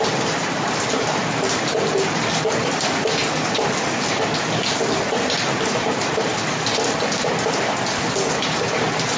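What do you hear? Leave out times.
Steady rain falling on an empty city street, with a constant hiss and many separate drops ticking and splashing on hard surfaces.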